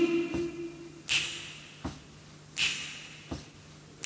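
Finger snaps keeping the beat in a sparse vocal jazz arrangement. There are two sharp snaps about a second and a half apart, with fainter ones between them, while a held sung note fades away at the start.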